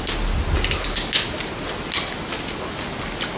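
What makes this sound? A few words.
flowers tearing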